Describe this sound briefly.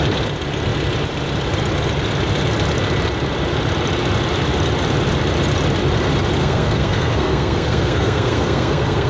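Steady, even roar of typhoon-swell surf breaking along the beach, with wind on the microphone.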